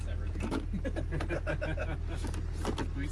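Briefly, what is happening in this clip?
Steady low machine hum inside a Snap-on tool truck, with faint talk in the background and scattered clicks and knocks of items being handled.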